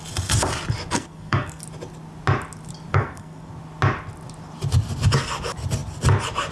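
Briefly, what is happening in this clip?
Kitchen knife cutting onion on a wooden cutting board.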